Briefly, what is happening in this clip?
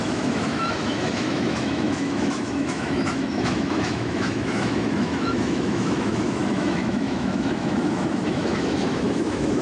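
Freight cars of a mixed manifest train rolling past close by: a steady, loud rumble of steel wheels on the rails, with clacking as the wheels cross the rail joints.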